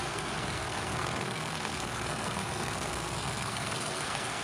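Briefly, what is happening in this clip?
OO-gauge model Class 37 diesel locomotive with a DCC sound decoder.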